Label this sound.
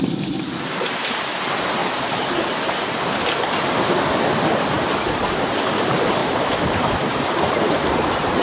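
waves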